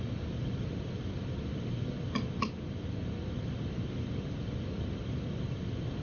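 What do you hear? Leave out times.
Steady ventilation hum of the room.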